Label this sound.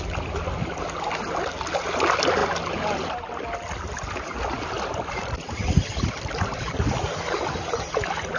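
waves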